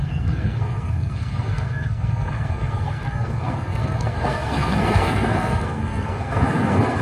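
River water rushing and splashing around elephants wading and swimming through it, the splashing louder from about halfway, with a brief peak about a second before the end. A low rumble of wind on the microphone runs under it.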